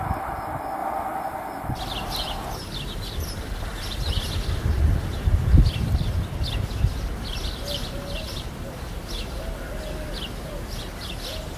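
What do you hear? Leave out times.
Birds chirping in quick, short, repeated calls over a faint low outdoor hum.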